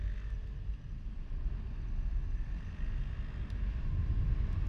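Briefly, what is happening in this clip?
Wind rushing over the microphone of a moving motorcycle, with the bike's engine running underneath.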